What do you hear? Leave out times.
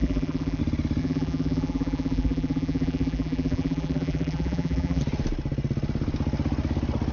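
Off-road vehicle's engine running on a rocky trail.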